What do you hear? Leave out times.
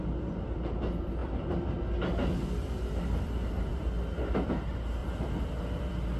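Keikyu 1500 series electric train pulling away from a station, heard from the cab.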